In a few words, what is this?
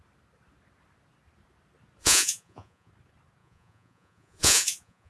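airsoft pistol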